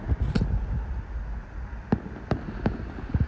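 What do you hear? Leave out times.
Fireworks shells bursting overhead: a string of sharp bangs at uneven intervals, about eight or nine of them, over a steady low rumble.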